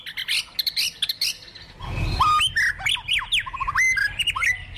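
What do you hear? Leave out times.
White-rumped shama (murai batu) singing in an agitated, fighting mood: rapid dry rattling clicks (kretekan) broken by loud, sharp whistled notes that sweep steeply in pitch.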